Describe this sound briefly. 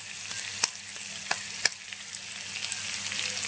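Freshwater eel pieces sizzling in hot oil in a steel wok, a steady frying hiss.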